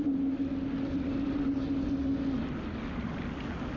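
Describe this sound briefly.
2005 Yamaha VX110 WaveRunner's four-stroke engine running at a steady high speed, with wind on the microphone.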